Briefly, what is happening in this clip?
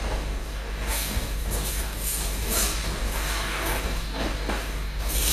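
Indistinct voices in a large, echoing training hall over a steady low hum.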